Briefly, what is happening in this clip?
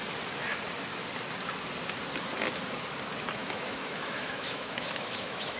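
Light rain falling on a lake and the leaves along its shore: a steady soft hiss with scattered single drops, and a faint steady hum underneath.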